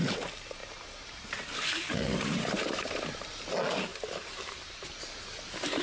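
Corrugated plastic drain pipe scraping and rustling against dirt as it is pushed down into a trench, in irregular bursts with a longer rumbling stretch a little past two seconds in.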